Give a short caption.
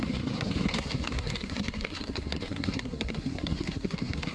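2010 Yamaha WR250R's single-cylinder engine running.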